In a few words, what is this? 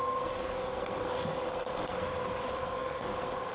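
hand tool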